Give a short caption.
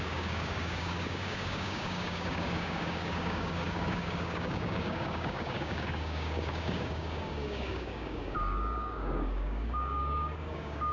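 Caterpillar 120 motor grader's diesel engine running while its blade pushes crushed-stone aggregate, with a loud rushing crunch of gravel.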